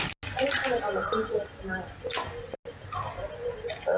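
Plastic sweet wrapper crinkling as chewy sweets are unwrapped and handled, in scattered crackles with a brief rustle about two seconds in, over faint mumbling.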